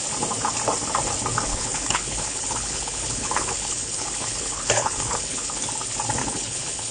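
Steady sizzling and bubbling from diced bell pepper frying in oil in a pan and a pot of lentil soup boiling beside it, with a few light knocks of a ladle in the pot.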